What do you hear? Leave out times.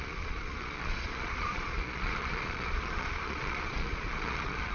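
Kiteboard planing through choppy sea water, a steady rushing hiss of spray, with wind buffeting the GoPro Hero3 Silver as a low rumble.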